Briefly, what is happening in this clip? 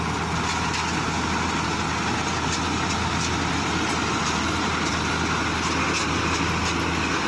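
Mahindra Arjun tractor-mounted combine harvester running steadily as it cuts paddy: the tractor's diesel engine drone under a continuous rattle of the header and threshing machinery.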